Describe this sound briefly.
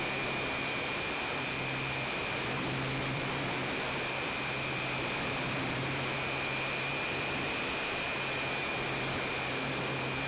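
Electric motor and propeller of a Hobbyzone Super Cub RC plane, heard from a camera mounted on the plane.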